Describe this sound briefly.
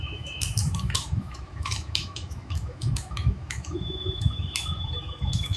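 Clear plastic bag crinkling and rustling as the RO membrane cartridge sealed inside it is handled and turned over, with many small scattered clicks.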